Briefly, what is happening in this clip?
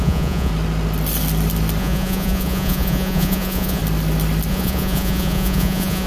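Lincoln Pipeliner 200D diesel engine-driven welder running steadily.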